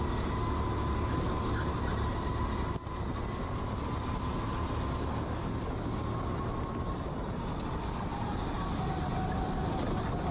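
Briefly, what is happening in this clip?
Kart engine running hard at speed.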